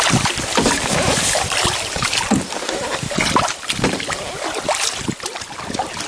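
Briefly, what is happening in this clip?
Kayak paddle strokes in river water: irregular splashes and drips from the blades.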